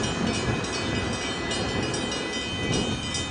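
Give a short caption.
Diesel engines of a tugboat pushing a grain barge, a steady low drone.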